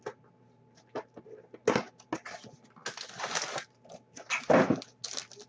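Crinkling and rustling of a trading-card pack wrapper being handled, with scattered light clicks at first and a loud knock about four and a half seconds in.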